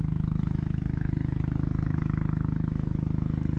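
A small engine running steadily at a constant speed, with a fast, even pulse.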